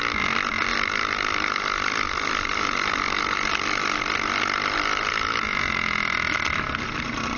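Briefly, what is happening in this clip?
Racing go-kart engine heard from on board the kart, running hard with a steady, loud buzzing note.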